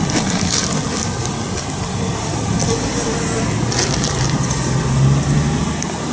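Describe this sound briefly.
Low, steady engine hum of a distant motor vehicle, with a few faint clicks.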